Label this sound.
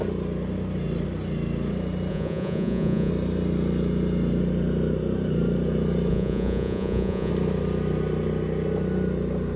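skid steer engine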